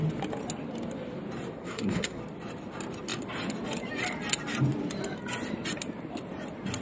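Potatoes being peeled against a boti, a curved blade fixed upright on a wooden base: faint, irregular scraping and small clicks as the skin is shaved off.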